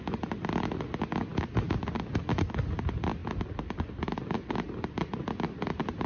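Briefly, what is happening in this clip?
Aerial firework shells bursting in a dense, continuous barrage: rapid overlapping bangs and crackling, with several heavier, deeper booms standing out.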